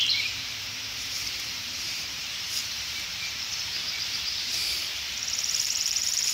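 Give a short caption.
Outdoor summer ambience.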